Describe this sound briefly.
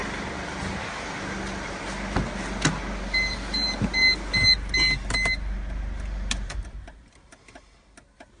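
Mercedes-Benz W203 C-Class 2.2 CDI four-cylinder diesel idling with a steady low rumble.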